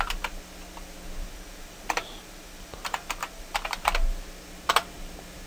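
Computer keyboard typing: about a dozen light keystrokes in irregular runs, a quick cluster at the start and more spread through the middle, as a login password is typed.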